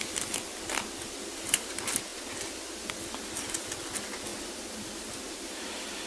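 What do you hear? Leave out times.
Thin Bible pages being turned and leafed through by hand: a scatter of short, crisp paper rustles and ticks over a steady hiss.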